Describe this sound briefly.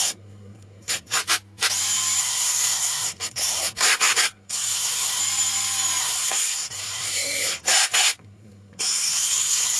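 Parkside cordless drill drilling holes and driving screws into particle board.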